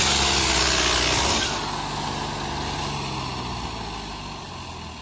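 Turbocharged Mahindra 575 tractor's four-cylinder diesel engine running steadily under load, pulling a tiller through the soil in second gear high range. It drops in level about one and a half seconds in and fades toward the end.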